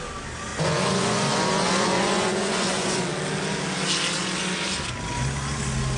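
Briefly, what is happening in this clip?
Engines of off-road competition vehicles running and revving.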